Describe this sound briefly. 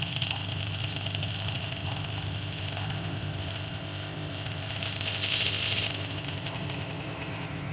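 Electric organ discharges of Peters's elephantnose fish, picked up by bare wires in the aquarium and played through a small amplifier speaker at full volume: rapid, irregular ticking over a loud, steady mains hum.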